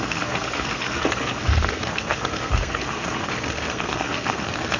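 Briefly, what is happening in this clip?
Pot of beef, green beans and potatoes simmering at a boil.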